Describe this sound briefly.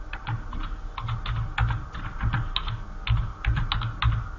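Typing on a computer keyboard.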